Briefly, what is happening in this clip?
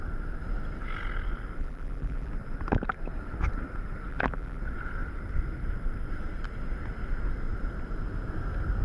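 Small lake waves lapping and splashing against a camera sitting at the water's surface, with several sharp slaps of water striking it.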